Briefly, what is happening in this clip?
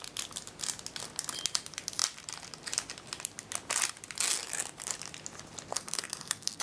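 Foil wrapper of a Yu-Gi-Oh! booster pack crinkling as it is worked open by hand, a continuous run of quick crackles.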